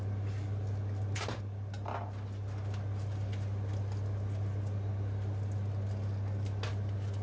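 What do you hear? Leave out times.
A steady, low electrical hum.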